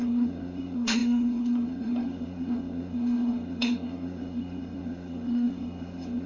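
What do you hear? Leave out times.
Eating at the table: a few short, sharp clicks and taps.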